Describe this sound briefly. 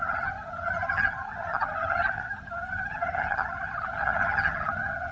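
Breeding chorus of mountain brown frogs (Rana ornativentris): many short, rapid calls overlapping without pause.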